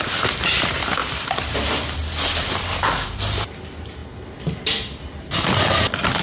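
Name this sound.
plastic bag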